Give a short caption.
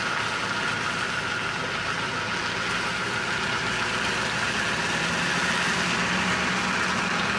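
Steady rushing noise of wind over a helmet-mounted microphone and wheels rolling on pavement while riding, with a low steady engine hum from a pickup truck just ahead and a few faint ticks.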